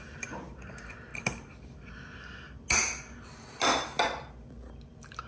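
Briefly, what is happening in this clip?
Glass jars being handled: a few light clicks.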